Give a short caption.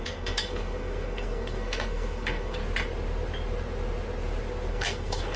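Scattered clicks and clinks of plastic and metal parts and a small tool being handled on a Stihl MS 250 chainsaw during disassembly.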